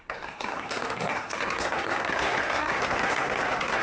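Audience applauding. The clapping starts a moment in and swells to full, steady applause within about two seconds.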